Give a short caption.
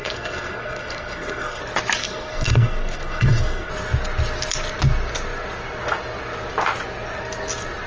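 Scattered clicks and taps of a computer mouse and keyboard, quiet and irregular.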